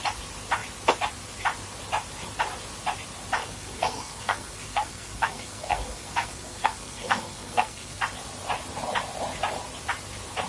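A clock ticking faintly and steadily, about two ticks a second, in a near-silent room.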